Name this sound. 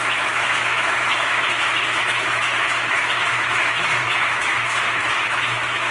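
applause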